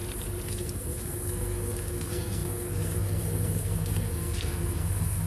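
Kittens scuffling and playing in a planter of soil and dry leaves: light rustling and scattered crackles of the leaves as they tumble about, over a steady background hum and high hiss.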